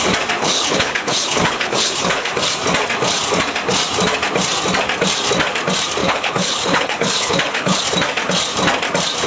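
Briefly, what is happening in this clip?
1905 Reid 15-horsepower two-cycle hot-tube oilfield engine running steadily, its exhaust beats coming in an even rhythm.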